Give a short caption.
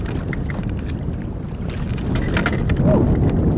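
Wind buffeting the microphone in a loud, steady rumble, with scattered light clicks and rattles of fishing tackle while a fish is reeled in and netted.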